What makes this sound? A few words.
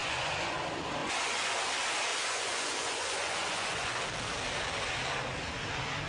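jet engine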